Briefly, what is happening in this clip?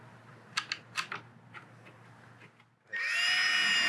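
A few faint small clicks.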